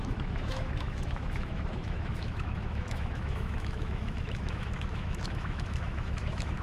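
Fishing boat running across calm water: a steady low rumble from the motor and air rushing past, with water hissing and splashing along the hull.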